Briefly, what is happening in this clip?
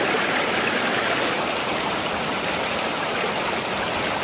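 River water flowing: a steady rushing stream.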